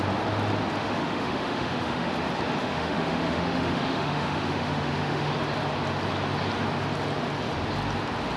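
Steady hum of a distant motor over an even outdoor hiss; its low drone shifts in pitch about four seconds in.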